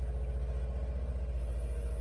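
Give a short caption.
A Subaru STI's EJ25 turbocharged 2.5-litre flat-four starts up and runs steadily, exhausting through an open electric exhaust cutout.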